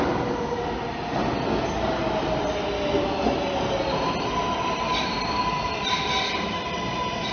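Kawasaki R142A subway train running into an underground station: a rumble of wheels on rail with a whine that falls in pitch, then a steady high-pitched wheel squeal from about four and a half seconds in.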